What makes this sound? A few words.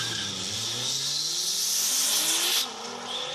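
car engine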